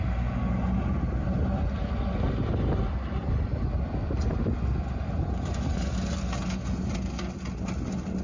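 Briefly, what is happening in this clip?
A compact tractor's engine runs steadily while driving a rear-mounted rotary cutter (bush hog) through brush.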